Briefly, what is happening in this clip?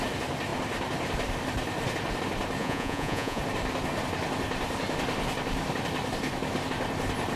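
Express passenger train running at speed: a steady loud rumble of coach wheels on the rails, with clickety-clack over rail joints and a few louder clanks along the way.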